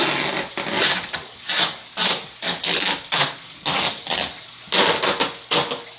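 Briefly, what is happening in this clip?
Grey duct tape being pulled off the roll in a series of short ripping pulls, about half a dozen with pauses between, and pressed onto a plastic tote lid.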